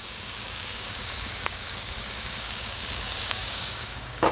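Thin shaved steak and Italian sausages sizzling on a hot flat-top griddle: a steady frying hiss with a couple of faint pops.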